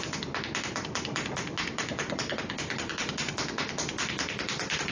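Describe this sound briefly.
Massage tapotement by pounding.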